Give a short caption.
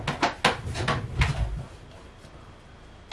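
Knocks and rattles of a wire closet shelf being handled against a wooden wall.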